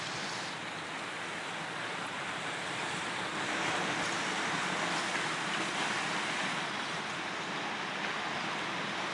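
Steady rushing hiss of a river in spring ice breakup, water and broken ice floes moving downstream together, growing a little louder about three and a half seconds in.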